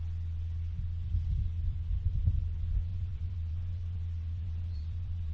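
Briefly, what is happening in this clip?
Steady low electrical hum through the sound system.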